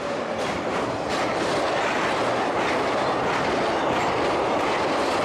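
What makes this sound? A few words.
freight train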